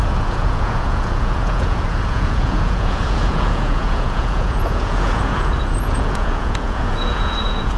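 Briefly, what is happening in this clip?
Continuous city traffic noise: an even rumble of passing cars, strongest in the low end, with no single event standing out.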